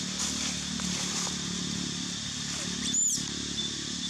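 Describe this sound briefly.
Baby macaque squealing.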